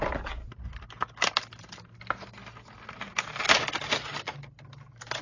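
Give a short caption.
Packaging of a boxed vinyl figure being handled and opened by hand: irregular light clicks and taps.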